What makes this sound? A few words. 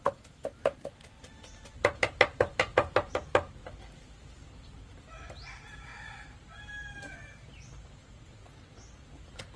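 knife chopping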